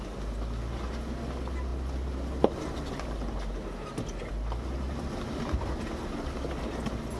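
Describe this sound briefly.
Jeep Wrangler Rubicon engine running with a low, steady drone as it crawls up a rocky off-road hill climb. Scattered sharp knocks and clunks come from the rough ground.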